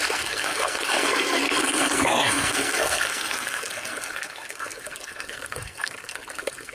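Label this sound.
stream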